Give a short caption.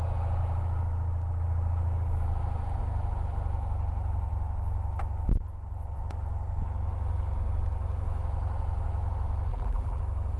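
Cessna 180's 230-horsepower Continental O-470 six-cylinder engine and propeller running at low power, heard from inside the cabin while the plane taxis after a warm start.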